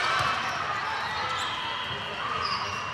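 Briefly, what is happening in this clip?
Busy indoor volleyball hall: many overlapping voices echoing, with balls being struck and bouncing on the court in occasional sharp smacks.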